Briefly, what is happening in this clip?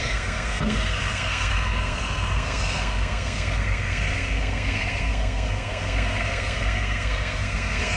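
Heavy diesel engines of a tipping dump truck and a Komatsu bulldozer running steadily.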